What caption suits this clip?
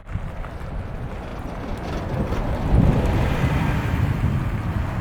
Sound effects > Vehicles
A bus passing by. The sound was recorded at Hervanta (Tampere, Finland). The sound was recorded using Google pixel 6a microphone. No extra gear was used and no editing was performed. The sound was recorded for further classification model development, with a goal to classify vehichles by sound.